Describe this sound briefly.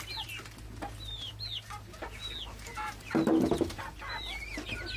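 Animals calling: a steady run of short, high, falling chirps, broken by four louder, lower calls or squawks scattered through.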